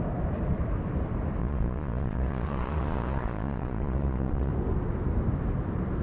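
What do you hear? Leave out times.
Outdoor street ambience: a low, steady rumble of distant traffic.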